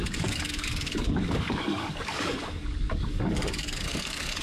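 Water sloshing against a boat's hull on open sea, with a faint steady hum. Rapid fine ticking from the angler's fishing reel comes in briefly at the start and again near the end.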